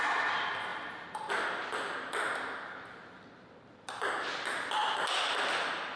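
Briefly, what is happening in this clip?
Table tennis rallies: a celluloid ball clicking sharply off rubber bats and the tabletop in quick strings of hits, each click trailing off, with short gaps between points.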